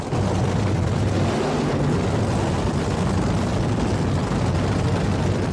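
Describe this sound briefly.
Supercharged, nitromethane-burning funny car engines running loud: a burnout.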